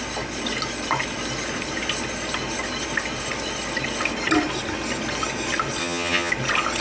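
Wire whisk stirring a thin cream sauce in a stainless steel pot, faint, with a few light clicks of the wires against the pot.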